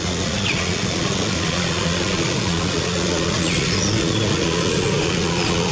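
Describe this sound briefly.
Outdoor ambience: a steady low hum and hiss, with three faint, short falling bird chirps spread through it.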